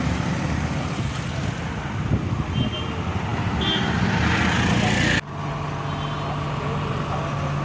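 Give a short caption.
Motor vehicle engines running with road noise and background voices.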